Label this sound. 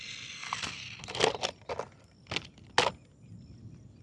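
toy car motor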